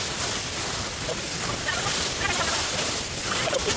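Wind rumbling steadily on the microphone, with faint voices in the background.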